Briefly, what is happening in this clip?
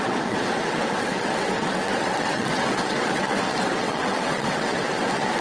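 A train running steadily along the track, heard from on board: a continuous rumble and rush of wheels on rail.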